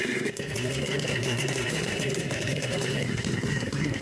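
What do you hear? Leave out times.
Soviet Minsk single-cylinder two-stroke motorcycle engine being started.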